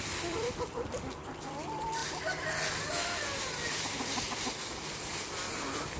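A flock of backyard hens clucking with short, soft calls while they scratch and peck through dry leaves, the leaves crackling and rustling underfoot. The calls come mostly in the first half.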